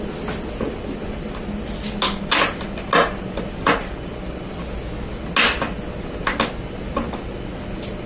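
Office chair parts being handled during assembly: about seven sharp, irregular clicks and light knocks of plastic and metal parts and screws, the loudest about halfway through.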